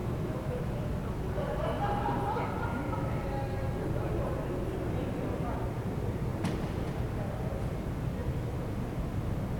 Ascolto il tuo cuore, città. I listen to your heart, city. Several chapters **SCROLL DOWN FOR ALL RECORDINGS** - Night with Brian Eno video in background in the time of COVID19 Soundscape
"Night with Brian Eno video in background in the time of COVID19" Soundscape
Chapter CXL of Ascolto il tuo cuore, città. I listen to your heart, city
Wednesday November 11th 2020. Fixed position on an internal terrace at San Salvario district Turin, fifth day of new restrictive disposition due to the epidemic of COVID19.
On the terrace I was screening video “Brian Eno - Mistaken Memories Of Mediaeval Manhattan”
Start at 10:41 p.m. end at 11:06 p.m. duration of recording 25’05”